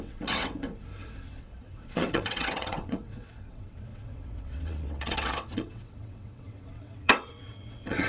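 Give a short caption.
Socket ratchet clicking in repeated short runs as the nut on a drive pulley of a Yardman ride-on mower's cutting deck is tightened.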